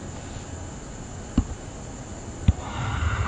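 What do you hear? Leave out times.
A few sharp computer-mouse clicks, spaced irregularly, as numbers are drawn on screen, with soft breathing close to the microphone over a faint steady hiss.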